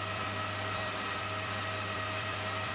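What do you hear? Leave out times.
Lathe running steadily with a low hum and a whine as a hand-guided high-speed steel tool on a freehand turning attachment cuts an aluminium spinner.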